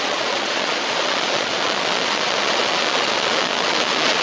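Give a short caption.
Niagara Falls: a steady rush of water pouring over the falls.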